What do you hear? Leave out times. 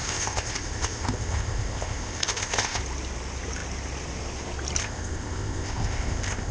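Shallow creek water running over stones.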